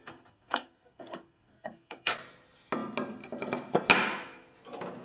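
Hand-spun table saw blade ticking as it slows, then knocks and clatter of a wooden throat insert being set into the cast iron table top around the blade. There is a sharp clack about two seconds in and another near four and a half.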